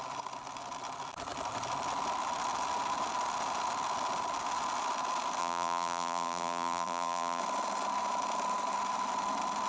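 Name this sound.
electric motor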